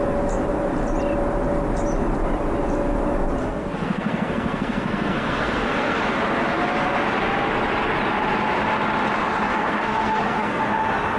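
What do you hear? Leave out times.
Jet airliner engines running at a distance: a steady rumbling hum with a held whining tone.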